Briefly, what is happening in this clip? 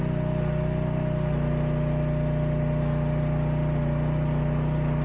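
Huayee SHY360 mini skid steer's engine running steadily.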